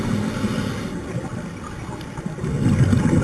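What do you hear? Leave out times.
Scuba diver breathing through a regulator underwater: a hiss on each inhale.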